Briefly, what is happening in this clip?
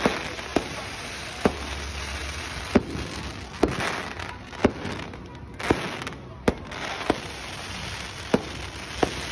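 Aerial fireworks going off.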